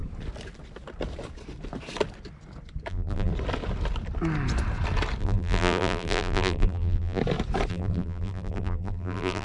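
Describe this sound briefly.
Plastic tackle boxes being pulled out of a bag and handled.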